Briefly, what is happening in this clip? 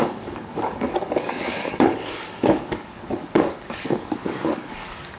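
Handling noise: scattered taps, knocks and rustling as things are moved about.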